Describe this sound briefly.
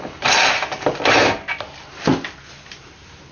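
Craftsman cordless drill/driver with a 10 mm socket running in short bursts, backing out the screws that hold an ATV's rear fender.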